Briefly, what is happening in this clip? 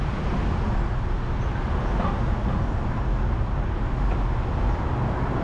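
City road traffic heard from a bicycle: a steady low rumble.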